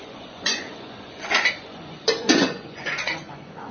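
Steel spoon and ladle clinking and scraping against stainless-steel pots, about five sharp clinks spread over a few seconds.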